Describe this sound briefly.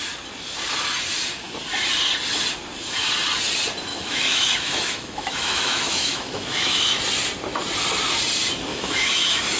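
A steam locomotive being towed slowly.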